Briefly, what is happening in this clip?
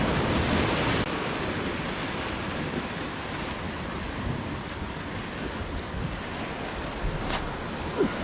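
Atlantic surf breaking and washing over rock ledges.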